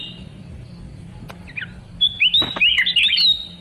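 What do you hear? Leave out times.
Sooty-headed bulbul (kutilang) singing.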